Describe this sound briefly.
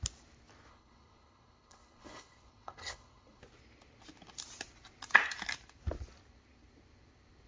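Rustling and clicking of plastic as a trading card is handled and slid into a clear hard plastic card holder. The sounds come in short scattered bursts.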